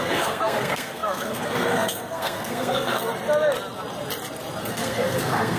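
Indistinct voices of people talking in the background, with no other clear sound standing out.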